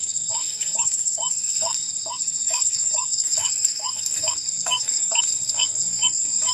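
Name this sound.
crickets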